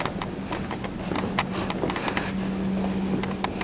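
Footsteps on a hard hallway floor with scattered clicks of camera handling, over a steady hum.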